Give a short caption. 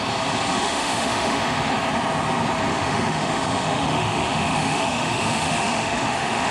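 Jet engines of a Boeing 787 airliner running with a steady whine over a dense rush as it taxis onto the runway and begins its takeoff roll.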